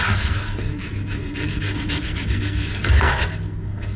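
Chef's knife cutting through an onion on a wooden cutting board: a soft scraping of the blade through the onion, then one loud knock of the knife on the board about three seconds in.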